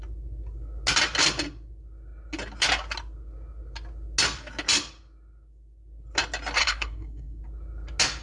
Sound effects > Objects / House appliances
CERMHndl-Samsung Galaxy Smartphone, CU Stack of Plates, Pick Up, Put Down Nicholas Judy TDC
A stack of plates picking up and putting down.
ceramic, foley, Phone-recording, pick-up, plates, put-down, stack